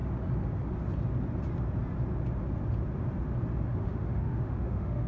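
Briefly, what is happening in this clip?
Steady low drone of a Boeing 777-300 airliner's cabin, the engines and airflow heard from an economy seat.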